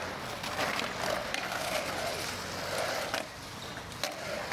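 Skateboard wheels rolling over the concrete of a bowl in a steady rumble, broken by a few sharp clacks of the board and trucks, the clearest about one and a half seconds in and twice near the end.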